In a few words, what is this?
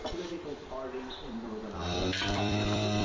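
cow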